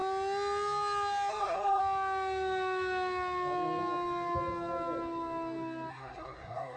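A siren sounding one long, unbroken tone that rises slightly, then slowly sinks in pitch and fades a little near the end.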